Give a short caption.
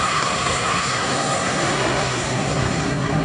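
Case 350 crawler dozer's engine running steadily.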